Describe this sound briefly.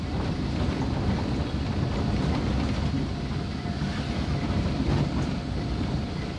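Car driving at a steady pace, heard from inside the cabin: continuous engine and tyre road noise with a faint steady whine running through it.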